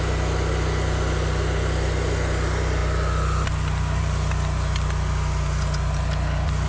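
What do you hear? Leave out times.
Engine of a high-pressure drain jetter running steadily with a constant low hum.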